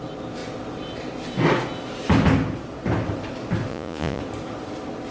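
Clunks and knocks of a petrol earth auger's steel frame being turned and set down on a table: a dull thud about a second in, the loudest sharp knock just under two seconds in, then a few lighter knocks.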